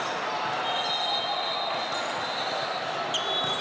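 Loud, echoing din of a convention hall full of volleyball courts in play: many overlapping voices and balls being hit and bouncing, with high squeaks now and then.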